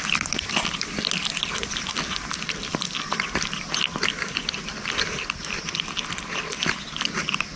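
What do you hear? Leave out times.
Kittens crunching dry cat food close to the microphone: a steady, irregular crackle of small bites and chewing.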